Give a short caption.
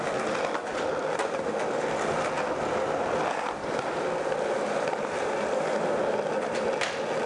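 Skateboard wheels rolling on pavement: a continuous rumble.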